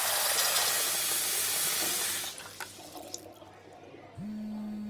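Tap running hard into a washbasin, shut off about two seconds in. About two seconds later a mobile phone set to vibrate starts a steady low buzz that runs on through the end.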